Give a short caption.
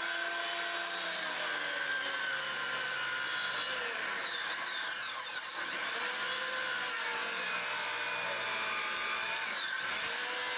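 Corded circular saw running and cutting across a wooden board, its motor whine dipping in pitch and recovering several times as the blade labours through the wood. It is a salvaged saw that cuts poorly, which the user calls terrible.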